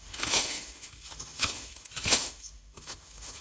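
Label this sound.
blade chopping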